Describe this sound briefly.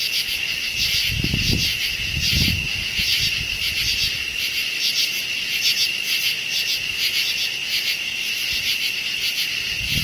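Chorus of night insects: a steady, high, rapidly pulsing trill.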